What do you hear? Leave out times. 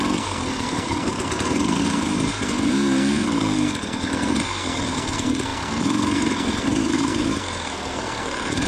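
Off-road motorcycle engine being worked on and off the throttle.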